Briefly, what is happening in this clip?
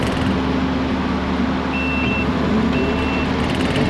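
Kubota SVL65-2 compact track loader's diesel engine running steadily while it grades, with its backup alarm beeping in three stretches as the machine reverses. There are a few short knocks.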